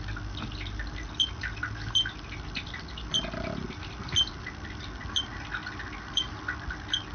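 Short high beeps from a Gemini security-system keypad as its keys are pressed to scroll through the menu, about one a second.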